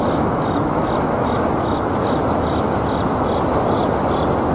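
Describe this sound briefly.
A train on the Ou Main Line running along the track, heard from its front cab as a steady rumbling noise.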